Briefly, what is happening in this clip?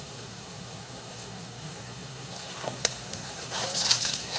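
Snails being washed in a steel bowl in a shallow stream: water sloshing and trickling as the bowl is dipped and swished.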